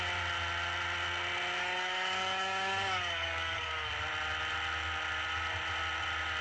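Rotax Mini Max kart's small two-stroke engine running hard at high revs, its pitch easing slightly, then dropping sharply about three seconds in and climbing slowly again.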